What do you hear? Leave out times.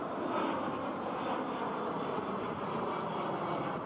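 Narrow-body jet airliner's engines passing close by, with several tones sliding down in pitch.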